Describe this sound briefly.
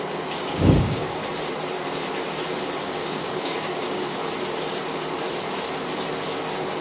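Meatballs frying in a tablespoon of oil in a pan, a steady sizzle as their outsides sear.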